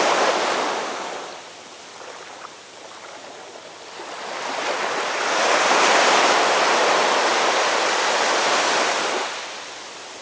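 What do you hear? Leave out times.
Rough sea surf breaking against rocks and concrete tetrapods. It comes in four surges of crashing water with quieter lulls between, the last surge the longest and loudest.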